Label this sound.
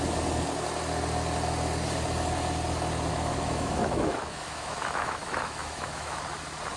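vehicle engine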